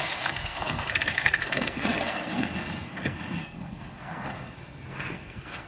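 Vehicle running while its homemade front-hitch snow plow pushes and scrapes through heavy, wet snow, with a quick rattle of clicks about a second in.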